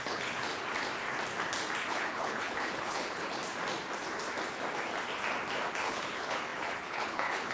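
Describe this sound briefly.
Audience applauding.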